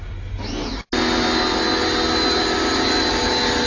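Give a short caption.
Portable electric pressure washer spraying foam.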